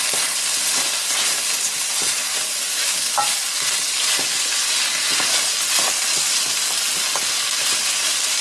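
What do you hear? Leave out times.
Rice, chicken and onion sizzling in butter in a pan while a wooden spoon stirs and scrapes through them, toasting the rice until it turns translucent.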